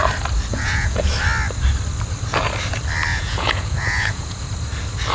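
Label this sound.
crow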